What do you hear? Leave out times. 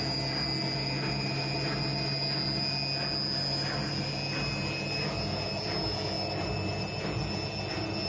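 Front-loading washing machine spinning its drum: a steady motor whine with a faint regular beat.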